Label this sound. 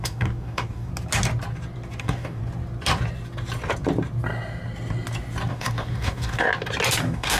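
toy figure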